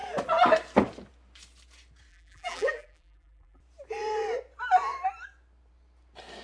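A woman's wordless, distressed vocal sounds: several short moaning and whimpering cries with gasps between them, with a sharp click about half a second in.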